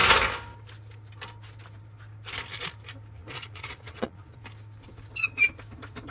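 Hydraulic floor jack being slid under a car and pumped to lift it: a short scraping rush at the start, then scattered clicks and knocks from the jack's handle and lifting arm, over a steady low hum. Two brief high chirps come about five and a half seconds in.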